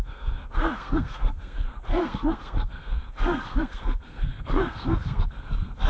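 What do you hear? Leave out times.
A runner's heavy, rhythmic breathing: voiced panting breaths coming in pairs, over the steady beat of his footfalls on the road.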